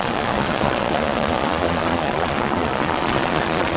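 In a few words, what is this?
river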